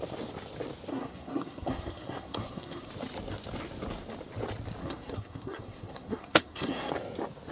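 Cloth rustling as a neck gaiter is handled, stretched and bunched up in the hands, over the crackle of a campfire, with a sharp click about six and a half seconds in.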